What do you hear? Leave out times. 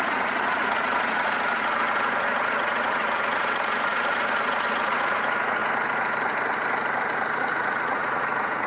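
Scania 112 truck's straight-six diesel engine idling steadily.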